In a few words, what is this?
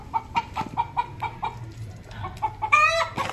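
chicken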